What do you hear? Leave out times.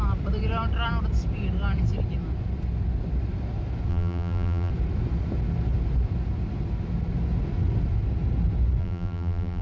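Steady low road and engine rumble of a car driving through a road tunnel, heard from inside the cabin, with people talking at intervals.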